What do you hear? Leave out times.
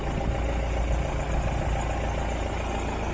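Engine of a tracked paddy combine harvester running steadily at low speed as the machine crawls down steel loading ramps, with a few sharp knocks.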